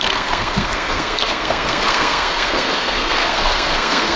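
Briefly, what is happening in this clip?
River water rushing through a shallow riffle of light rapids around a kayak.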